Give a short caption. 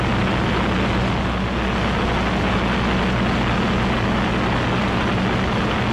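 Spitfire's V12 piston engine running steadily in flight, a loud even drone mixed with airflow noise, heard from inside the cockpit.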